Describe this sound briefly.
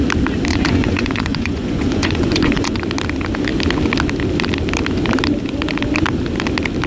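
Heavy rain falling, with close raindrops striking near the microphone as many irregular sharp taps over a steady rushing hiss.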